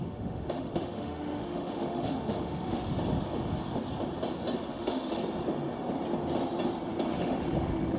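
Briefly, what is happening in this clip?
A JR 103-series four-car electric train running past a level crossing.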